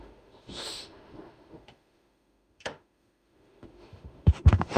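Handling noise from a phone being carried while filming: a short hiss about a second in, a single click, then a quick run of knocks and thumps near the end.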